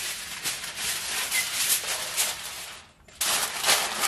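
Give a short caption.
Aluminium foil and parchment paper crinkling and crackling as they are pressed and crimped over a baking dish, in long bursts with short pauses.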